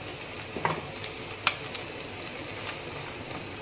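Chicken strips with shredded cabbage, capsicum and carrots sizzling in oil in an aluminium kadhai: a steady hiss with a few sharp crackles.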